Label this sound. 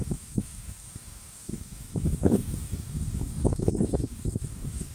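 wind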